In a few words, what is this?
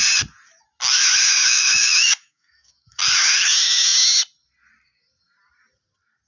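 bird of prey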